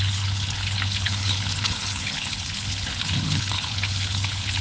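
Hot cooking oil sizzling and crackling steadily as a batch of food deep-fries, with a steady low hum underneath.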